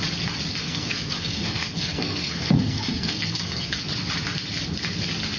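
Water rushing steadily from the open end of a live, cut copper main water line, splashing into a plastic bin and onto the floor as it is left running to flush out dirty water. The flow is at less pressure than expected: not really a lot of pressure.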